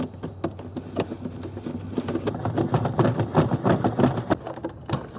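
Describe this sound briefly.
Hand tools and plastic engine parts being worked during reassembly: a ratchet wrench clicking in runs.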